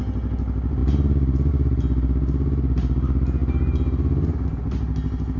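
Honda CBR250RR parallel-twin running through a Villan MV2 aftermarket exhaust at low, steady revs while riding slowly. The note gets louder and fuller about half a second in, holds steady, then drops back for a moment near the end.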